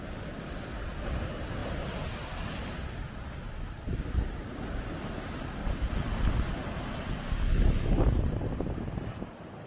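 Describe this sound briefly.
Rough sea surf breaking and washing over rocks at the foot of a stone sea wall, with wind rumbling on the microphone.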